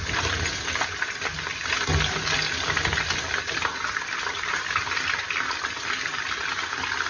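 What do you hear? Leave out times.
Battered chicken pieces deep-frying in hot oil: a steady sizzle with dense crackling. Now and then a low knock as the wire spider skimmer moves the pieces in the pan.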